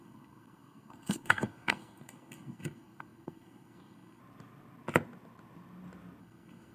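Sharp clicks of a computer mouse and keyboard over a faint room hum: a quick cluster of clicks about one and a half seconds in, a few lighter ones about a second later, and a single loud click near the end.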